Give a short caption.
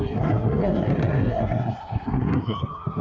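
Emergency vehicle siren in a slow wail.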